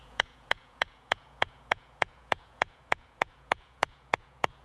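Hatchet striking the top of a forked wooden stake, driving it into the ground: sharp, evenly spaced knocks at about three blows a second.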